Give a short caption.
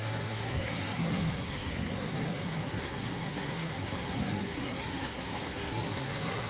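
Steady machine drone from the ground hydraulic test rig powering a MiG-21bis's hydraulics while its landing gear is cycled on jacks. The pitch steps up and down several times as the load changes.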